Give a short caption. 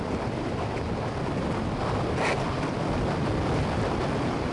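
Skeleton sled running at speed down an ice track: the steel runners scraping and rattling over the ice, mixed with wind rushing over a helmet-mounted camera's microphone.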